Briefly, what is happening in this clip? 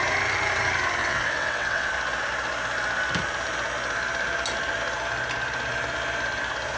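Electric mixer beating powdered sugar into chocolate frosting.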